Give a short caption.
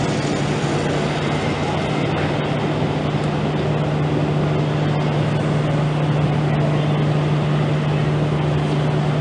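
Steady low mechanical hum over a constant rush of background noise.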